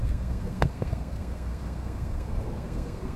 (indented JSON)
{
  "title": "Appalachian State University, Boone, NC, USA - Audio Documentary Sense of Place",
  "date": "2015-09-23 12:10:00",
  "description": "Sanford Mall sense of place recording",
  "latitude": "36.21",
  "longitude": "-81.68",
  "altitude": "984",
  "timezone": "America/New_York"
}